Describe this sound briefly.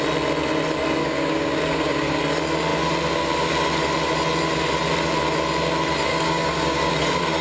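Quadcopter's electric motors and propellers whirring steadily, picked up by the GoPro mounted on the craft.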